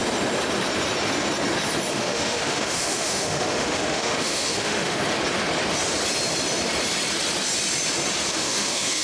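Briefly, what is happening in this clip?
Freight cars (tank cars and open-top cars) rolling past at speed: a steady noise of steel wheels on rail, with a thin high squeal from the wheels on the curve.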